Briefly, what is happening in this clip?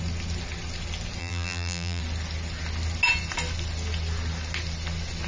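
Finely chopped garlic frying in hot ghee with mustard seeds in a small tadka pan.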